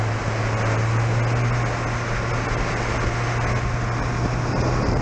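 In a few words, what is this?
race car engine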